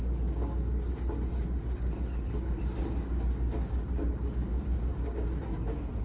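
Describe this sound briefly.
Ingersoll Rand SD-110D single-drum road roller's diesel engine running steadily as the machine drives slowly forward, a continuous low rumble.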